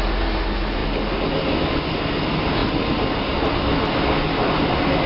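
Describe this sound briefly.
Running noise of a passenger rail car in motion, heard from inside the car.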